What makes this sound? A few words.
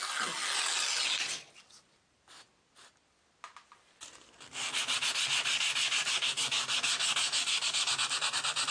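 sandpaper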